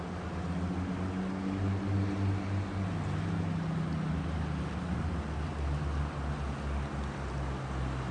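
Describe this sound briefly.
Steady rush of a fast, shallow river flowing over stones.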